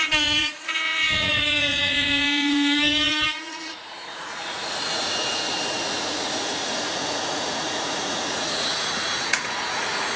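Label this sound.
oscillating multi-tool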